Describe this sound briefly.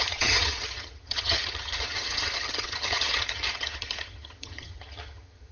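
Clear plastic parts bag crinkling as hands unwrap it.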